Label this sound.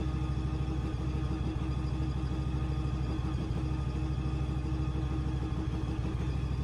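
tractor engine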